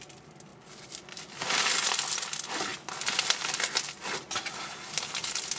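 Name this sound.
slime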